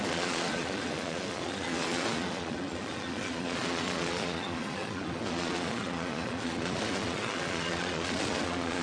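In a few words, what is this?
freight train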